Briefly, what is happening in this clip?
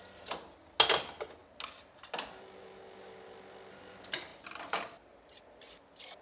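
Kitchen preparation sounds: scattered knocks and clatter of a stockpot and utensils.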